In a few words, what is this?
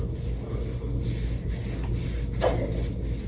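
hair rubbing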